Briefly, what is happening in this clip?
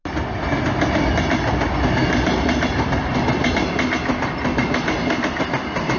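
Electric commuter train passing close by: a steady rushing rumble with rapid clicking of the wheels over the rail joints.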